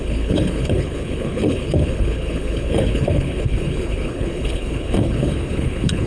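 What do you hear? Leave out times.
Irregular hard knocks and thumps, about nine of them, from a freshly landed yellowfin tuna being subdued with a wooden pole in a fiberglass fish box, over a steady low rumble.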